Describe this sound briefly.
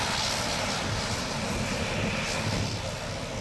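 Airbus A340-300's four CFM56-5C turbofans running at taxi power: a steady jet whine and rumble.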